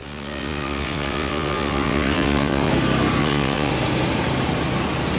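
A motor engine running, a low steady hum that grows gradually louder.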